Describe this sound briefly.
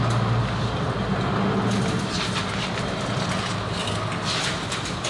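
McLaren P1 being pushed by hand along an aluminium car trailer: a low steady rumble of the car rolling on the trailer, with a few knocks and creaks.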